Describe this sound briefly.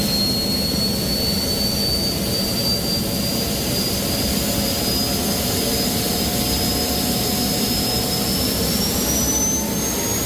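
Turbocharger-based home-built turbojet engine running loud, its turbine whine climbing in pitch as it spools up.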